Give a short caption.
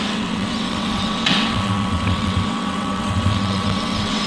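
Steady electric hum from a switched-on Linde E16L-02 electric forklift, with a few sharp clicks at intervals.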